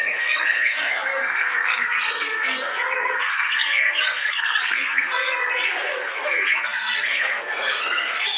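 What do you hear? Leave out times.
Many caged white-rumped shamas singing at once in contest: a dense, unbroken chorus of rapid whistles, chirps and trills.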